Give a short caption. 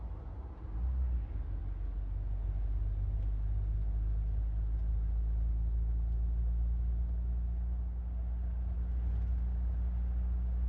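Car engine running steadily, a low rumble that shifts slightly in pitch a few times.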